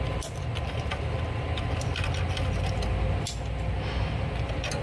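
Small clicks and taps of hands working a rubber fuel line off a small-engine carburetor: a handful of sharp ticks spread a second or so apart, over a steady low background hum.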